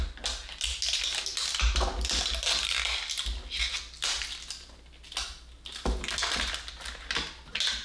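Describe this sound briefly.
Crinkling and tearing of plastic wrapping peeled off an L.O.L. Surprise ball, with many sharp clicks and taps of plastic.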